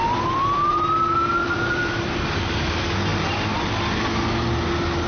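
Emergency vehicle siren wailing in slow rising sweeps about three seconds apart, over steady street traffic noise.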